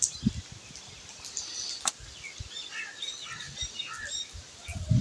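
Birds chirping outdoors, scattered short calls here and there, over faint low thumps; a louder low rumble comes in near the end.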